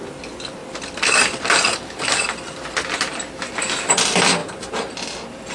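Metal hand tools clinking and jangling together as they are rummaged through in a tool bag, in several clusters of bright metallic clicks, the loudest about four seconds in.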